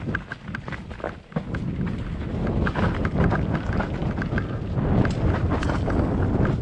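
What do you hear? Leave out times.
Mountain bike ridden fast down a dirt forest trail: tyres rolling over dirt, leaves and roots, with constant knocks and rattles from the bike and a low rumble of wind on the camera microphone.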